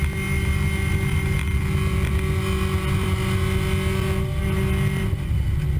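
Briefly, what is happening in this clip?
Spec Miata race car's four-cylinder engine running hard, its note slowly rising in pitch as it accelerates.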